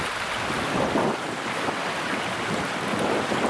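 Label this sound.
river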